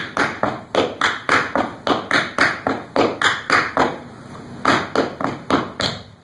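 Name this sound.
tap shoes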